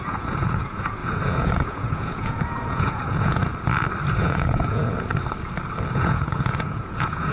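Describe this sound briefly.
Kayak being paddled.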